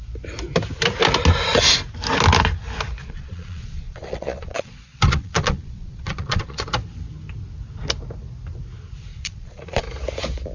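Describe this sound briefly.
Handling noise: scattered small clicks, scrapes and knocks over a low steady hum.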